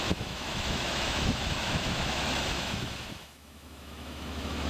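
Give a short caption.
Steady rushing roar of water-and-sand slurry gushing from a cutter suction dredger's discharge pipe.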